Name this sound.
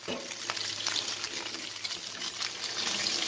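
frying food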